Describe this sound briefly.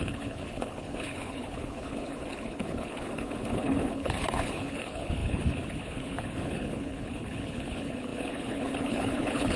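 Ibis Mojo HD mountain bike rolling down a loose dirt and gravel trail: a steady rumble of tyres over the dirt and the bike rattling, rising and falling with the terrain.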